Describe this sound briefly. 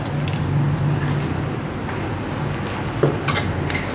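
Metal ladle serving curry into a stainless steel bowl.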